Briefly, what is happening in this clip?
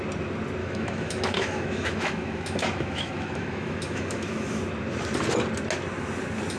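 Steady low background hum with scattered small clicks and taps of a soldering iron and pick against a circuit board as a transformer is worked loose.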